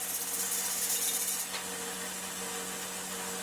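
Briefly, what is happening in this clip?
Belt sander running, its belt grinding the ends of M2 socket screws to shorten them.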